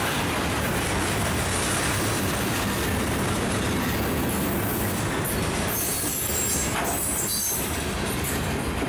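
Freight train cars, loaded centerbeam lumber flatcars, rolling past with a steady rumble and clatter of steel wheels on the rails. High-pitched wheel squeals come in from about five and a half seconds in.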